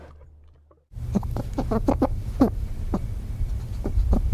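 A brief silence, then about a second in a run of short, quick clucking calls starts, several a second, over a steady low hum.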